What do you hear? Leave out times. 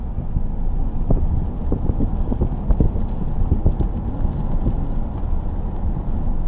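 A car on the move: a steady low rumble of road and engine noise, broken by frequent small knocks and rattles.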